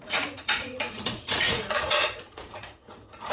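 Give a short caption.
Metal cutlery and dishes clattering and knocking as kitchen utensils are handled, in several short bursts.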